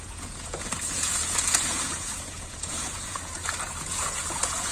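Water hyacinth plants being pulled and pushed aside in shallow water: leaves crackling and rustling, with some sloshing of water. It is loudest about one to two seconds in.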